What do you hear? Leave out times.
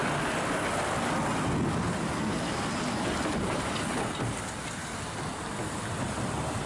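Volvo FH articulated lorry's diesel engine and tyres as it passes close by and pulls away, the sound thinning as it goes.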